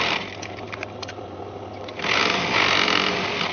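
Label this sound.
sewing machine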